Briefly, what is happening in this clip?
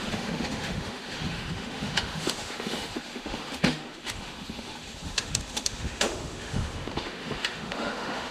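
A Trek Fuel EX 8 full-suspension mountain bike riding a dirt trail.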